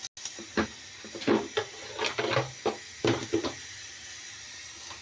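Irregular knocks and clinks of kitchen utensils being handled at the stove, about a dozen in three and a half seconds, followed by a faint steady hiss.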